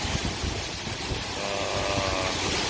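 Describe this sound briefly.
Rice-processing machinery running in a grain shed, a grain sorter feeding an automatic bagging scale: a steady, dense hiss with an uneven low rumble underneath.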